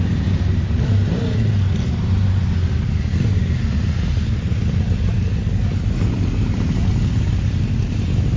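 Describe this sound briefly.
Steady low rumble of wind buffeting the microphone.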